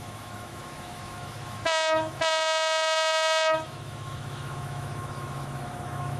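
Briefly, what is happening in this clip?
Double-headed CC 205 diesel-electric locomotives on a long coal train.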